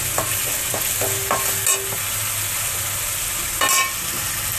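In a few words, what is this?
frying food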